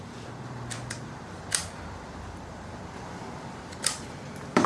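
A few sharp clicks and taps from handling a hot glue gun and a small plastic part, the loudest a quick double click near the end, over a steady low hum.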